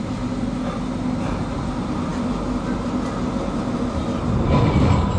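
A tram heard from inside the passenger cabin while it runs along its track: a steady rumble of wheels on rails and running gear, growing louder near the end.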